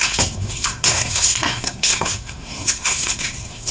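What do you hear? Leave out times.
Tarot deck shuffled by hand.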